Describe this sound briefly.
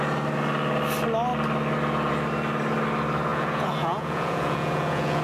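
Small aircraft flying overhead.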